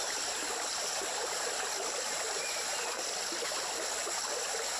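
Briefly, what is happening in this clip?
Jungle river stream running and bubbling, steady and unbroken, with a steady high hiss over it.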